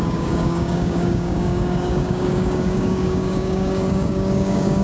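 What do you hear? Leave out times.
The inline-four engine of a 2019 Honda CBR650R running under way through a Mivv GP Pro slip-on exhaust.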